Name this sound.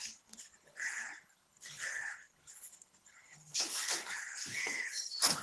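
crow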